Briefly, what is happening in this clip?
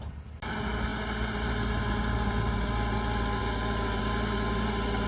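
Heavy construction-machine diesel engine running steadily.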